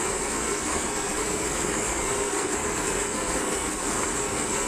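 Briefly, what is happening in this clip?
Electric-motor-driven centrifugal pumps running steadily: a continuous even machine hum with a strong high-pitched hiss.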